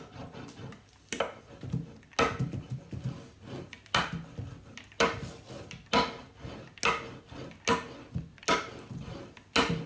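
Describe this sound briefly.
Hand pressing and rubbing firmly over the back of a sheet of paper laid on an inked printing plate on a tabletop, transferring a monoprint.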